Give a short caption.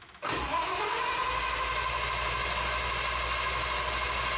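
A start attempt on a 1978 International Loadstar's MV446 V8.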